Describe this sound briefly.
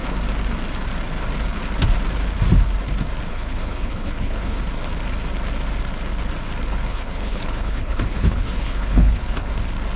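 Rain falling on a car, heard from inside, with the car's engine running low underneath.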